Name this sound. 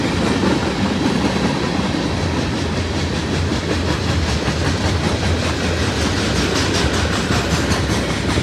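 freight train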